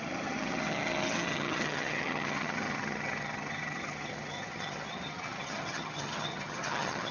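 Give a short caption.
Road traffic passing by.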